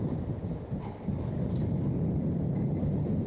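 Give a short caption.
Hurricane-force wind blowing hard, a loud, low, steady rush buffeting the microphone, with a few faint clicks and rattles mixed in.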